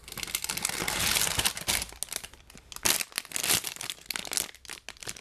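Plastic LEGO parts bags crinkling as they are handled: a continuous rustle for the first two seconds or so, then shorter, irregular crinkles.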